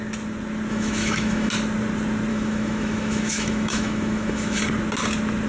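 Pokémon trading cards being flipped through by hand, card sliding over card, with a handful of soft, short ticks over a steady low hum.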